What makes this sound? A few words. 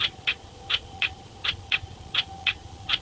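cricket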